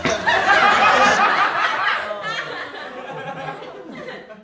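A woman laughing, the laughter getting weaker and fading out, cut off just before the end.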